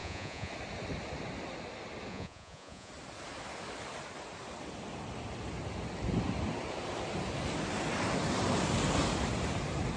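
Rough sea surf breaking and washing over rocks and against a concrete pier, with wind buffeting the microphone. The sound drops suddenly about two and a half seconds in, then builds steadily louder as a wave surges in near the end.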